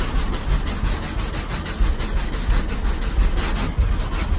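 A detailing clay bar rubbed back and forth over a wet Lexan car window, a steady rubbing drag as the clay picks up the contamination bonded to the old, cloudy plastic.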